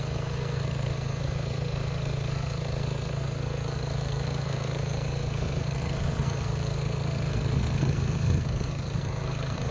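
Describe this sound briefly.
Loaded Toyota Dyna light truck's engine running at a steady, low drone.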